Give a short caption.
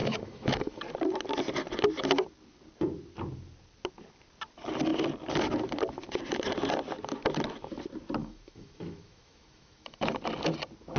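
Electric motor and propeller of a HobbyZone Super Cub RC plane, heard close up through the plane's own onboard camera. It is throttled in short, uneven bursts.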